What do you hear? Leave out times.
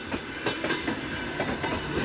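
Passenger coaches of a locomotive-hauled train rolling past close by: a steady rumble and hiss with wheels clicking over the rail joints.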